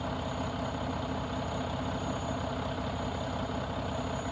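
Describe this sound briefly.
2020 Mack MP8 13-litre inline-six diesel engine idling steadily, with a thin high whine over it.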